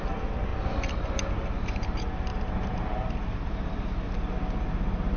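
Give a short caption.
A steady low engine rumble runs under a few light plastic clicks of wiring connectors being handled and matched up.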